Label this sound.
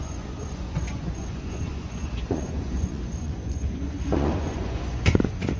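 insects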